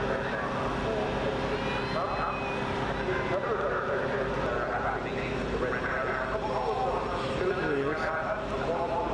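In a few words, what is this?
jet engine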